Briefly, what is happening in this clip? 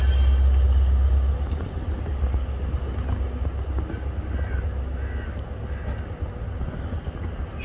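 Low, steady rumble of a Class 73 electro-diesel locomotive moving a test train slowly out of the yard.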